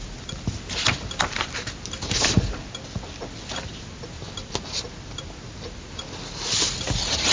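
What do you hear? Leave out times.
Sheets of paper being handled at a desk, rustling as they are lifted, turned and shuffled, among small taps and scratches of a ballpoint pen.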